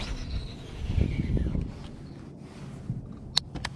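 Baitcasting reel spool whining as line pays out on a cast, the pitch falling as the spool slows. Two sharp clicks follow near the end, over a low steady hum.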